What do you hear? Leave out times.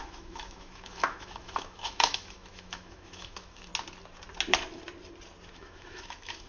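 Kitchen scissors snipping through a fish's spines and skin while gloved hands tear and handle the fish in a sink: scattered clicks, crunches and rustles.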